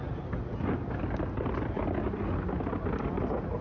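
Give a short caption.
Fireworks display: a quick, irregular run of bangs and crackles over a continuous low, thunder-like rumble.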